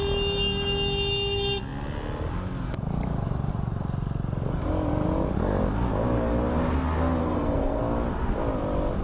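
A vehicle horn sounds steadily for about the first two seconds, over the running engine of a Bajaj Pulsar RS200 single-cylinder motorcycle being ridden in traffic. After the horn the engine and road noise carry on, with a wavering rising-and-falling tone through the last few seconds.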